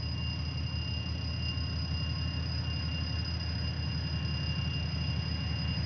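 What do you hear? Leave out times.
Low drone of an approaching 2TE10L twin-section diesel locomotive's two-stroke engines, growing steadily louder as it nears, with a steady high-pitched whine above it.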